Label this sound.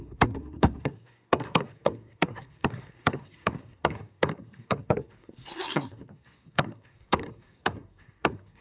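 hammer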